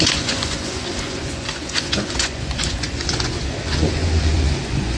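Two puppies playing: a brief puppy vocal sound right at the start, then faint, scattered patters and scratches of their paws.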